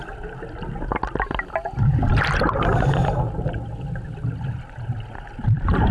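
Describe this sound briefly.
Scuba regulator breathing heard underwater.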